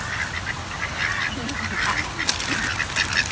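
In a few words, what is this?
duck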